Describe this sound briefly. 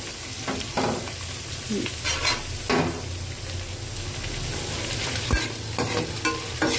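Cut okra sizzling as it fries in a little oil in a steel kadhai, with a steady hiss.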